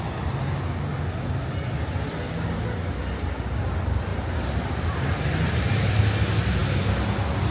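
Street traffic: cars driving past on a town road, with a low engine hum. It grows louder near the end as a vehicle comes closer.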